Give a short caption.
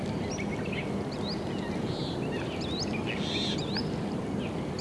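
Wetland birds calling: a steady mix of short chirps and whistles.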